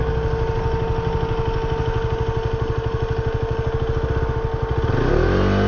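KTM 250 Duke's single-cylinder engine idling with an even low pulse, then revved in a few rising and falling throttle blips about five seconds in.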